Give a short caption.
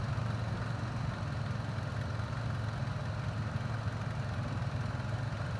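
Motorcycle engines idling at a standstill in traffic, a steady low hum.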